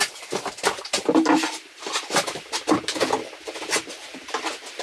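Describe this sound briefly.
Oscillating multi-tool cutting into an electrical outlet cover plate.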